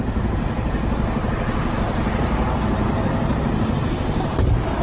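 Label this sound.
truck engine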